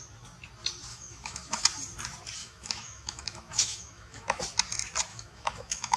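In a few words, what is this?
clicking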